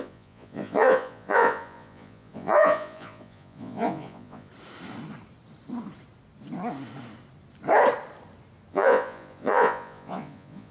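Basset hound barking in short, loud, separate barks during a tussle with another dog, with quieter growling in a lull in the middle.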